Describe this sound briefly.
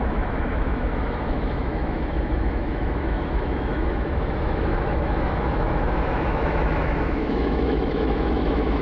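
Diesel-electric freight locomotives with EMD engines, led by an X-class with its 16-567E V16, working a long train toward the listener.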